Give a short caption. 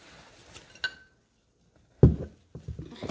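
Small clicks and a glassy clink from a nail polish bottle being handled and opened.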